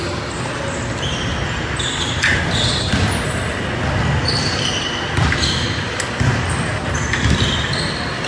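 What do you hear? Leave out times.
Basketball game play: sneakers squeaking in many short chirps on the court floor, mixed with the thuds of a basketball bouncing and a few sharp smacks.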